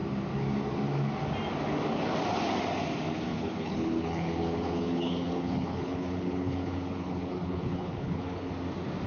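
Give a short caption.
A car driving, heard from inside the cabin as a steady low rumble of engine and road noise.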